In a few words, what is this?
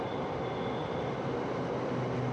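electric train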